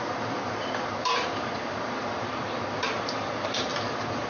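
A stainless steel ladle clinking against a stainless steel wok while scooping deep-fried fish out of the oil: four short clinks, the loudest about a second in with a brief ring, over a faint steady hiss.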